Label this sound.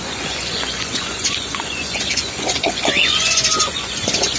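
animal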